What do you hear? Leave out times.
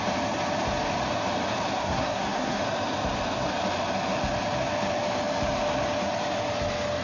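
Blower of a Fuji Paudal Midget Dryer fluid-bed dryer running steadily: a constant rush of air with a steady whine.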